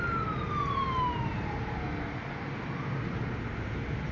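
A siren wailing, its pitch sliding down over a couple of seconds, over a steady low rumble.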